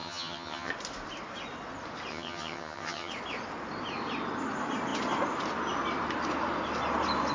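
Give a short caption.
Domestic chickens clucking, with small birds chirping high over them.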